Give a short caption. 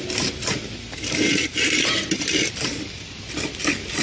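Cow being milked by hand.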